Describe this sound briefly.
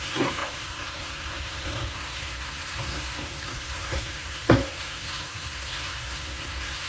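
Chicken pieces sizzling steadily in a frying pan.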